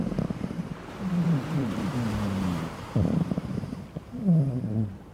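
Chihuahua puppy talking in its sleep: a string of low grumbling grunts and moaning whines, several sliding down in pitch, some rough and growly.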